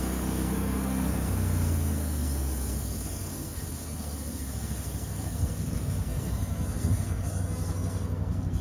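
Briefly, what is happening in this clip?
Homemade band sawmill running with a steady drone and a loud hiss.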